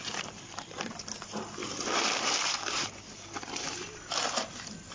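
Cement-bag sacking rustling and crinkling as it is pressed and folded into a plastic crate, in several bursts, the longest and loudest from about one and a half to two and a half seconds in. A steady low hum runs underneath.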